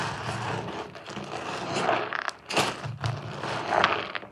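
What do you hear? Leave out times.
Thick soap lather squelching and crackling as a soaked loofah sponge is squeezed and kneaded by hand, in a run of irregular wet squishes with a few sharp pops.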